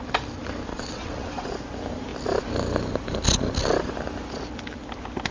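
Siamese cat purring steadily, with a few soft rustles and clicks in the middle.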